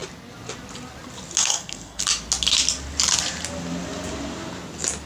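Crisp crunching as raw papaya stalk and leaves are bitten and chewed: a quick run of loud crunches starting about a second in, and one more near the end.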